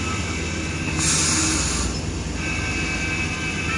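ScotRail electric multiple-unit train running along the platform, a steady low rumble of wheels on the rails. A short burst of hiss comes about a second in, and a high steady whine joins after about two and a half seconds.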